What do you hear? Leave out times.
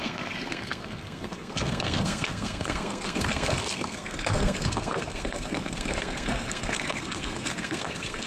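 Water trickling and pouring, with scattered small clicks and knocks.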